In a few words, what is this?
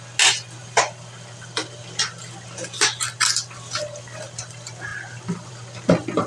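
ladle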